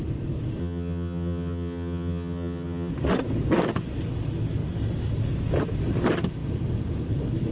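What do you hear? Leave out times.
Car driving at speed, heard from inside the cabin as a steady low road rumble.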